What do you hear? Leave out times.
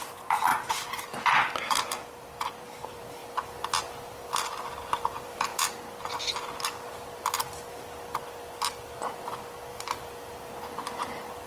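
Small sharp metal clicks and taps of steel tweezers picking brass lock pins out of a cylinder plug and setting them down in a pin tray.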